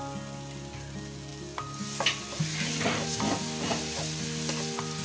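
Ginger-garlic paste sizzling as it fries in hot oil and ghee in a nonstick frying pan. A spoon stirs it around and clicks against the pan a few times.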